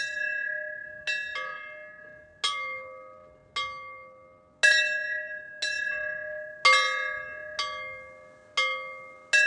Παναγιά Σκοπιανή, Serifos, Grèce - Churchs bells